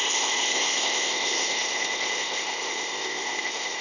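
MegaWise 800-watt stick blender running with its chopper attachment, the motor driving the blades through a bowl of peanuts: a loud, steady motor sound with a constant high tone.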